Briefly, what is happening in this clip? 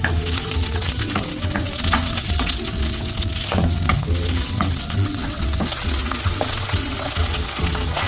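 Garlic scapes sizzling as they stir-fry in hot vegetable oil in a wok, with a wooden spatula clicking and scraping against the pan.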